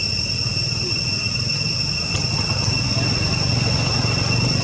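Steady insect drone, a high whine held at two even pitches throughout, over a constant low rumble.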